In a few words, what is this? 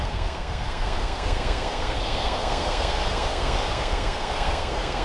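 ocean waves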